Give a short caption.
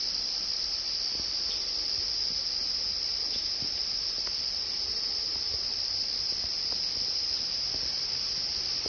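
A steady, high-pitched insect chorus.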